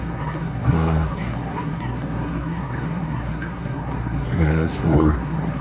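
Aquarium air stones and filter bubbling steadily in the tank, over a low steady hum.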